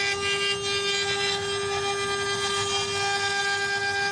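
Four 2.2 kW spindles of a four-head, four-rotary-axis CNC wood router running with a steady high whine while their bits carve turning wooden cylinders, a scratchy cutting noise over the whine.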